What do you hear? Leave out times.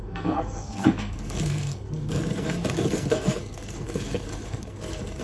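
Irregular clicks, knocks and light rustling of things being handled in a kitchen.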